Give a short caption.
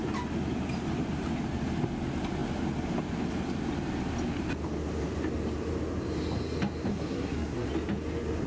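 CAT 320D2 hydraulic excavator's diesel engine running steadily under working load as the machine digs and swings, with scattered light clicks and scrapes.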